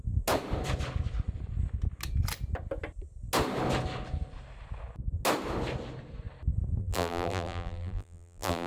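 Five shots from a Black Creek Labs MRX Bison bolt-action rifle in 5.56, each a sharp crack with a ringing tail, spaced one to three seconds apart, with fainter clicks between them.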